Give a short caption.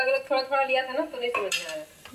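Metal utensil stirring and pressing a sticky date and dry-fruit mixture in a stainless steel kadhai, with scraping and several sharp knocks against the pan.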